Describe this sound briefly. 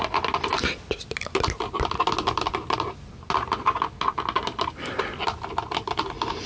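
Speed tapping with the fingertips close to the microphone: a fast, dense patter of taps that stops briefly several times.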